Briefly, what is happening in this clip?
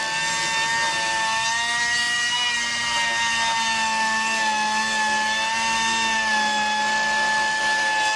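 A few short bursts of noise.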